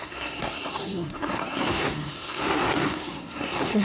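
Thin plastic liner bag crinkling and rustling in irregular bursts as hands pull it open.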